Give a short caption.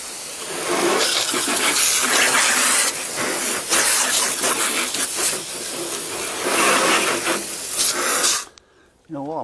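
Garden hose spraying water onto a van's roof.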